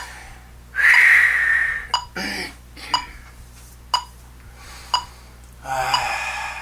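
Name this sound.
metronome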